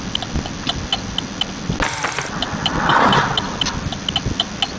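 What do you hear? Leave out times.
Stopped car idling with its flasher relay ticking steadily and quickly.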